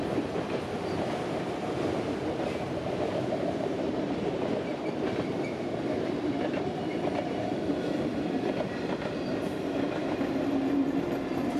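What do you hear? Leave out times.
Freight train of centerbeam flatcars and autorack cars rolling past close by: a steady rumble of steel wheels on the rails, with repeated clicks as the wheels pass over the joints.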